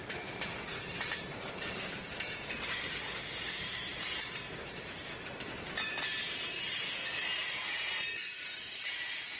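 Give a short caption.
Freight train boxcars rolling past close by: a steady rumble of wheels on rail with a stream of clicks from the wheels.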